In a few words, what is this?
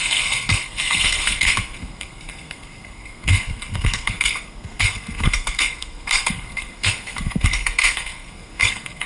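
clicks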